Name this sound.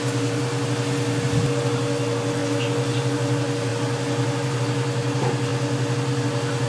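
food preparation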